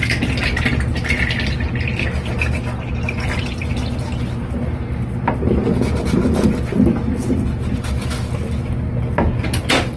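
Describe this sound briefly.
Scattered knocks and clicks of a fish being cut up on a cutting board over a steady low hum.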